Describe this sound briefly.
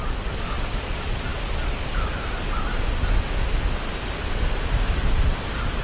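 Outdoor ambience: a steady hiss with an uneven low rumble on the microphone, and a few faint bird calls.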